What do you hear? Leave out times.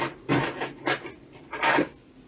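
Dangling costume earrings being handled and untangled at a table: a few short rattling rustles of the jewelry.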